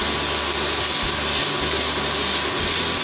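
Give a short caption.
Grated carrot and diced onion sizzling in vegetable oil in a frying pan, a steady frying hiss.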